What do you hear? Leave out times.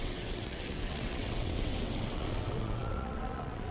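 Traffic on a rain-wet city street: car tyres hissing on the wet road over a steady low rumble.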